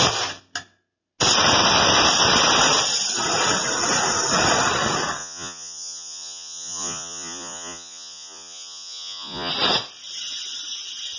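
Compressed air hissing from a shop air hose into a tyre through its valve stem, in spurts as the chuck is held on and let off, while the tyre's second bead is not yet seated.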